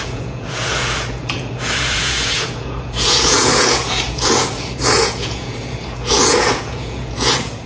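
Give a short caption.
A person slurping instant ramen noodles from a cup: a string of noisy slurps of varying length.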